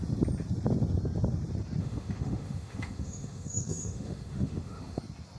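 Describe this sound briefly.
The C62 2 steam locomotive passes close at low speed, its sound growing as it comes near.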